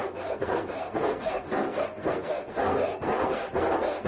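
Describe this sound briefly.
Handsaw ripping down the cheek of a poplar tenon along the grain, in quick, even back-and-forth strokes.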